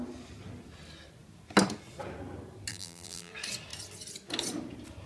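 Metal butcher's knives clinking against each other and the table: one sharp clack about one and a half seconds in, then a run of lighter clinks.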